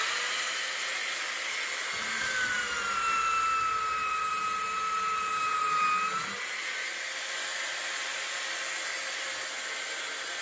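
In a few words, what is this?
belt sander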